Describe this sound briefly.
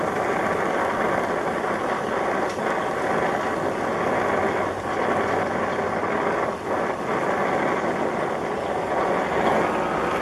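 Oxy-fuel brazing torch burning with a steady hiss while heating a joint on galvanized steel wire.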